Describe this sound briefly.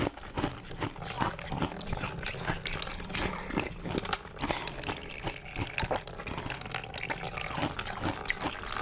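Close-miked biting and chewing of frozen green basil-seed ice.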